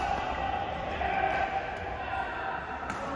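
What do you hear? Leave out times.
Badminton rally.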